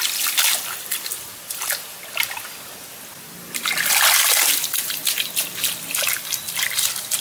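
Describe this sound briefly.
Hands splashing and sloshing in shallow muddy stream water while groping for fish.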